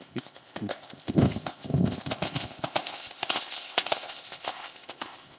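Hoofbeats of a horse cantering on wet, muddy arena footing. The beats grow louder as the horse passes close, loudest around the middle, then fade as it moves away.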